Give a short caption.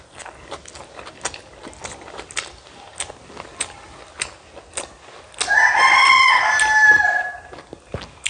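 Close-miked chewing and lip smacks of someone eating rice by hand.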